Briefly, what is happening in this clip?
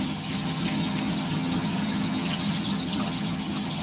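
Egg frying in hot oil in a pan over a gas burner, a steady sizzle, over a constant low machine hum.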